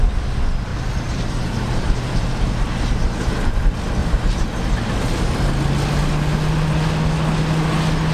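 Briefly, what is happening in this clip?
Caterpillar D8K crawler dozers' big diesel engines working under load with a heavy, continuous rumble.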